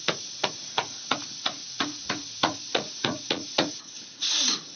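A quick run of about a dozen light taps, roughly three a second, each with a short ring, then a brief loud hiss of steam about four and a half seconds in as the pressure cooker's valve weight is lifted by hand.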